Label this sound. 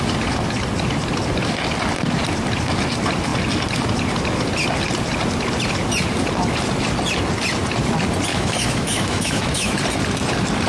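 horse hooves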